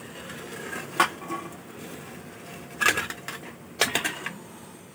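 Metal spatula clinking and scraping against a metal steaming pot and its perforated plate as a whole chicken is turned over: one sharp clink about a second in, then two short bouts of clatter around three and four seconds.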